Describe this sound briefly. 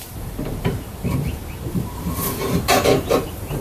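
Welded metal window frame clanking and knocking against the cabin's wooden gable as it is handled and set into the opening.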